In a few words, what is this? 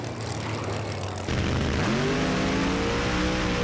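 race car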